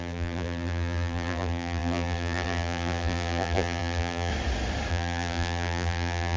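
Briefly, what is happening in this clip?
Off-road vehicle engine running with a steady low rumble.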